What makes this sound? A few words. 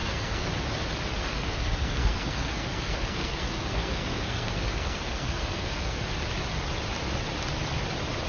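rain ambience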